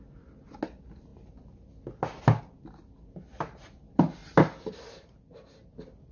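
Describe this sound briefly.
Cardboard phone box being opened by hand.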